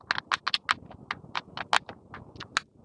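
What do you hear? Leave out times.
School chalk being bitten and chewed close to the microphone.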